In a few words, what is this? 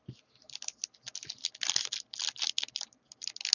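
foil wrapper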